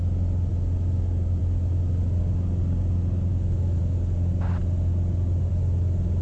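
Cessna single-engine light aircraft's piston engine and propeller droning steadily in flight, heard inside the cockpit.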